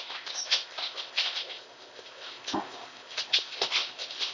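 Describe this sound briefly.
Westie puppies' claws clicking and pattering on a wooden floor as they scamper and play, in quick irregular clusters of taps.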